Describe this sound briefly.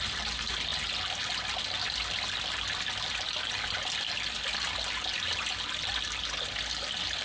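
Water falling in thin streams from holes in a hanging plastic-bottle filter and splashing steadily onto the surface of a shallow pond: a continuous trickling splash.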